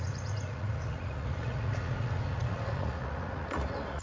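Power liftgate of a Hyundai Santa Fe closing under its electric drive: a steady low motor hum for about three seconds, then a sharp thump as it latches shut near the end.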